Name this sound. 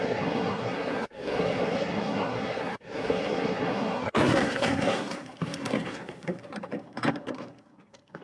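motorcycle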